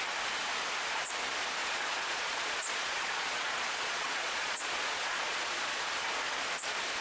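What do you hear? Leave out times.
Steady rain falling on a wet, hard surface, an even hiss of drops.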